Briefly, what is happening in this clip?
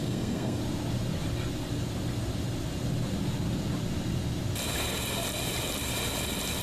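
Steady low mechanical hum.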